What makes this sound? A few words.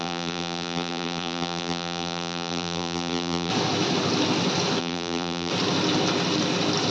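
frying onions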